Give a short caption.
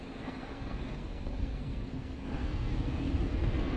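Mountain bike riding over a dirt and gravel trail: wind buffeting the microphone over the rumble and crunch of tyres on loose stones and the rattle of the bike.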